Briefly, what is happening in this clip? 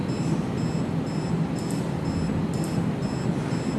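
OneTech E8 ELISA microplate reader running a measurement.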